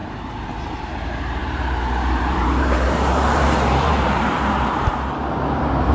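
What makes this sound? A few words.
car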